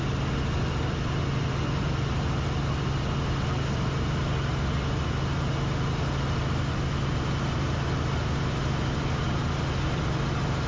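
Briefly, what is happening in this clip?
Helicopter in flight: a steady, loud drone of engine and rotors, with a strong low hum under a wide rushing noise that holds unchanged throughout.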